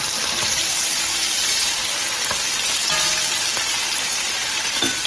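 Sliced red peppers and onions sizzling steadily as they fry in hot palm and sunflower oil in a pot, with a few sharp clicks as they are stirred with a wooden spatula.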